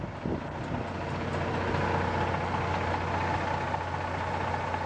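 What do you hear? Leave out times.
Diesel engine of a Case IH 7140 Axial-Flow combine running steadily at idle with a fast even clatter.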